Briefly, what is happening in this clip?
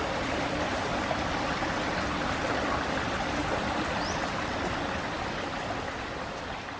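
Small rocky creek flowing and trickling steadily over stones, with a few short high chirps.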